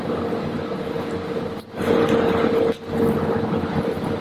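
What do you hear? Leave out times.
Lobster pieces sizzling on an open-flame grill, under steady kitchen noise with a faint hum.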